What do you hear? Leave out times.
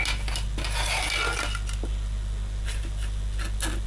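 A large steel kitchen knife being handled and set against a laptop charger's cable to cut off the old wire: scattered light clicks and scrapes.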